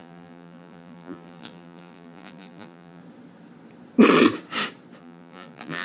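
A person coughs once, sharply, about four seconds in, with a smaller second burst right after and a weaker one a second later. Faint ticks of a paper instruction sheet being handled come before it.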